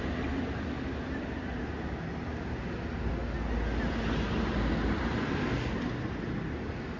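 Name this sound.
street ambience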